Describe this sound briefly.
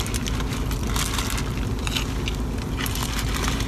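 Paper burger wrapper crinkling faintly in the hands in scattered short rustles, with quiet chewing, over a low steady hum.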